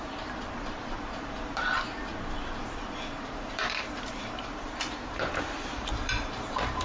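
A spatula and frying pan clinking and knocking as they are handled, a handful of sharp separate knocks mostly in the second half.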